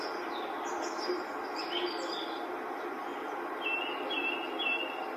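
Birds chirping over a steady hiss of background noise. Near the end come three short, identical whistled notes about half a second apart.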